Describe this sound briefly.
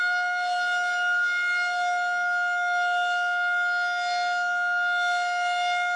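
Federal Signal 2001-130 rotating electromechanical siren running at full speed during a test. It holds one steady pitch, and the loudness swells and dips slightly as the horn turns.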